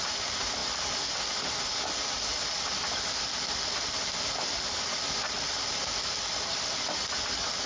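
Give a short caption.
Lamb chops sizzling in a Tefal Optigrill Elite contact grill with the lid closed, their fat rendering out.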